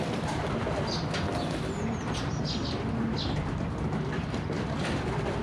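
Pigeons bathing in a shallow tray of water: irregular splashing, with soft cooing. Short, high, falling chirps of other birds come a few times, over a steady low rumble.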